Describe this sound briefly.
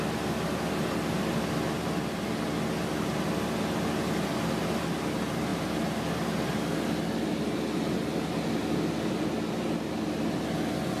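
Cessna 172's piston engine and propeller running steadily in flight, heard from inside the cabin over a steady rush of air.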